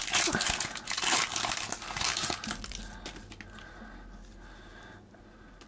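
Wrapper of an Upper Deck hockey card pack being torn open and crinkled in the hands. There are several sharp rustles in the first two seconds or so, and the sound dies away to faint handling noise by about three seconds in.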